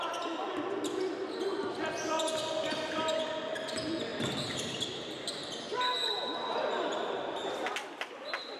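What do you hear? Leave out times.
Basketball game in a gym: a crowd talking and calling out over a basketball bouncing on the hardwood court, with the echo of a large hall.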